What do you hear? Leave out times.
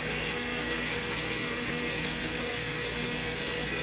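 CRI100A common rail injector test bench running steadily, a constant mechanical hum with a high steady whine, while an injector sprays into the test chamber.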